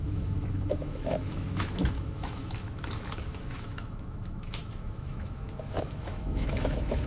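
Footsteps crunching and cracking over rubble and broken debris, in irregular steps, over a low steady rumble.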